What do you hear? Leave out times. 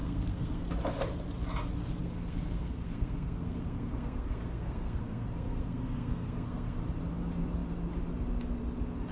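Steady low mechanical hum of commercial kitchen equipment, with a few scattered knocks and clatters of kitchenware being handled.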